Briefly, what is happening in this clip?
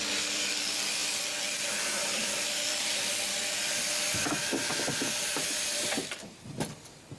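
Electric sheep-shearing handpiece on an overhead drive running as it shears a sheep: a loud, steady buzzing hiss of comb and cutter through the fleece over a low drive hum.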